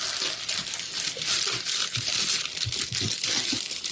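Plastic garment packaging crinkling and rustling as packed clothes are rummaged through in a box.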